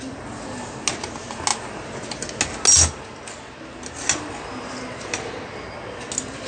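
Scattered small clicks and taps of a soldering iron, its metal stand and wire being handled on a workbench, with one much louder knock about two and a half seconds in.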